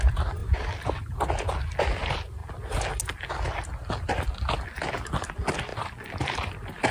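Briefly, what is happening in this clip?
Footsteps crunching on a dry, gravelly dirt trail at a steady walking pace.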